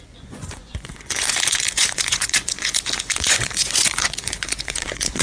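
Foil wrapper of a Pokémon trading-card booster pack being torn open and crinkled. It starts about a second in and goes on as a dense crackling with many sharp snaps.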